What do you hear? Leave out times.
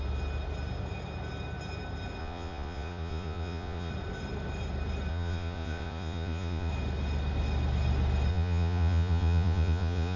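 Burlington EMD E5 diesel passenger locomotive, with its two 12-cylinder 567 engines, runs toward and past, growing louder.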